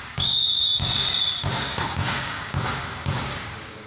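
A volleyball bounced repeatedly on a gym floor, about twice a second, each bounce ringing on in the hall. A single long referee's whistle blast, held for nearly two seconds, begins about half a second in and signals the serve.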